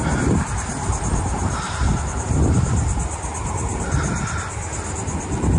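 Outdoor ambience with a steady, high insect trilling underneath. A few low thumps come near the start and again about five and a half seconds in.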